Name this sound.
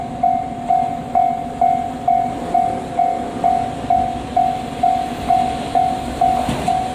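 level crossing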